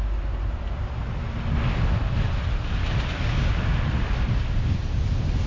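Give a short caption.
Car driving, with steady road and wind noise on the camera microphone.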